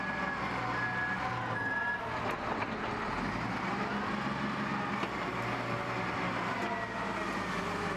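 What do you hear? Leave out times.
Wheel loader's diesel engine running and revving up and down as the loader works its arms through a quick-coupler change.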